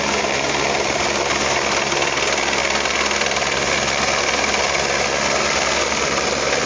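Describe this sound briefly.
An Airbus AS350 Écureuil-type light helicopter coming down to land, its rotor and turbine running loud and steady.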